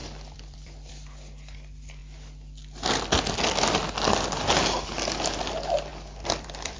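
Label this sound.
plastic bag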